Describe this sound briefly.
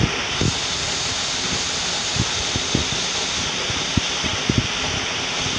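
Steady rushing hiss of falling water at a tall waterfall, with a few faint low knocks scattered through it.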